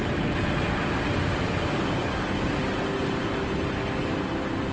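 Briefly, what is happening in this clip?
Steady rushing roar of air during a high-altitude freefall, with a low sustained droning tone beneath it.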